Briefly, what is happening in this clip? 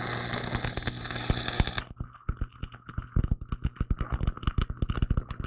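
Stick welding.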